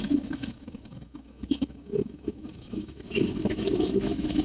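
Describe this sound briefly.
Liquid splashing and dribbling from a plastic cup at a scooter's fuel filler onto the floorboard and concrete.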